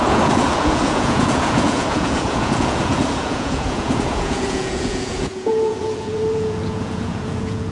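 Orange JR electric commuter train running along a station platform, a loud, even rush of rail noise that cuts off abruptly about five seconds in. A quieter steady tone follows to the end.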